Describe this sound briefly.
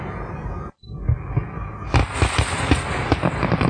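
Fireworks display.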